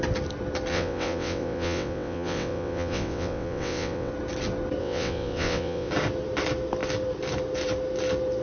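Irregular light clicks and taps, several a second, over a faint steady hum.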